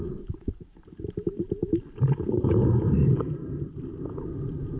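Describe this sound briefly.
Muffled underwater water noise and gurgling bubbles from a freediver swimming, heard through the camera underwater, coming in uneven swells with short quiet gaps.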